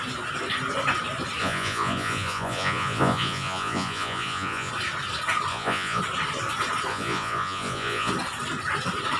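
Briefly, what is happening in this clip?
Steady rushing noise like running water, with a few faint clicks and taps.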